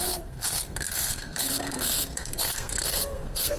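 Aerosol can of dashboard trim coating hissing in several short spray bursts as a second coat goes onto a plastic mirror housing. The bursts stop about three seconds in.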